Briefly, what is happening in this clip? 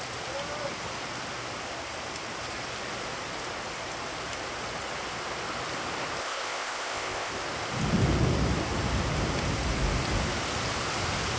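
Heavy rain falling steadily in a thunderstorm.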